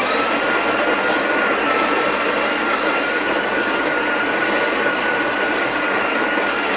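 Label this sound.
coffee grinder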